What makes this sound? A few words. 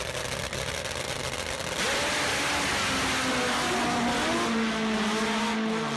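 drag motorcycle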